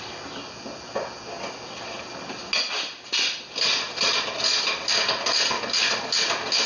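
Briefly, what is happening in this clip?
A few metal clinks and a knock.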